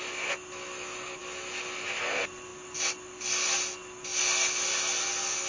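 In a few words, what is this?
wood lathe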